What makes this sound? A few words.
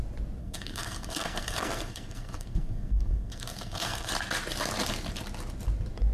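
foil wrapper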